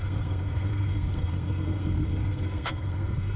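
Boat motor idling at low speed with a steady low hum. A single sharp click sounds about two and a half seconds in.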